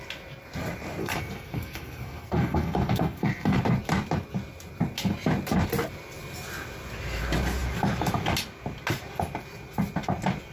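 A metal spoon stirring thick, stiff wheat-starch paste (kurdai chik) in a large metal pot, with irregular knocks and scrapes of the spoon against the pot. The knocks come in busy clusters in the middle of the stretch as the heavy paste is worked while it cooks and thickens.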